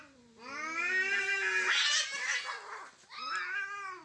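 Two tomcats caterwauling in a territorial standoff: two long, drawn-out yowls, the first turning harsher partway through, the second shorter, near the end.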